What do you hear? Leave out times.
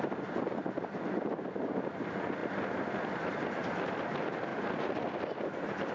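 Wind buffeting the microphone on an open ferry deck: a loud, steady rushing noise, with a faint steady hum of the ferry's engine underneath.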